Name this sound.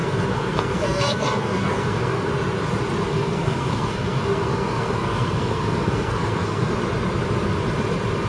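car interior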